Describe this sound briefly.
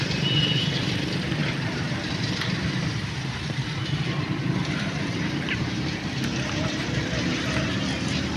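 Distant GEU 20 diesel-electric locomotive engine running, a steady low hum.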